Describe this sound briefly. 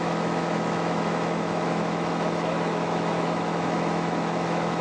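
Zodiac light aircraft's piston engine and propeller running steadily, heard from inside the cockpit: an even drone with one strong low hum and many higher steady tones.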